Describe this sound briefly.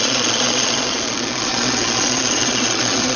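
Small wood lathe running with a turning tool cutting a spinning purpleheart pencil blank on a pen mandrel: a steady motor hum under a dense scraping hiss as the blank is turned down to the bushings.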